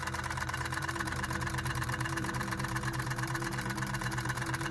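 Miniature toy steam engine running on compressed air instead of steam: a rapid, even clatter of exhaust beats, picking up a little in the first second.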